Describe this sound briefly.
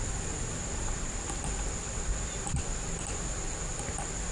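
Scattered clicks of a computer mouse and keyboard.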